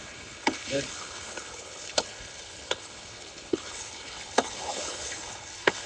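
A metal spoon stirring a thick curry in a steel pot over a wood fire, clinking sharply against the pot about six times, roughly once a second, over a faint steady sizzle.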